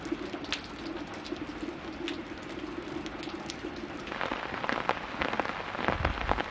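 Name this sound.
rain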